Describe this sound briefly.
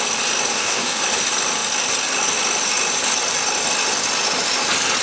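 Turning chisel cutting a wooden plate spinning on a lathe: a steady hissing scrape of wood being shaved.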